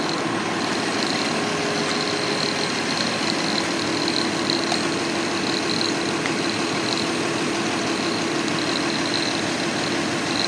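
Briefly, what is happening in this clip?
A vehicle engine idling steadily under a constant hum.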